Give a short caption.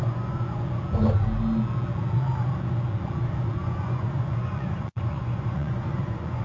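Steady low outdoor rumble and hum.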